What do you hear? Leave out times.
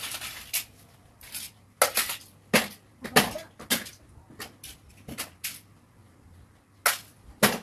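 Plastic toys clattering as they are sorted by hand and tossed together, a string of irregular sharp clacks and knocks.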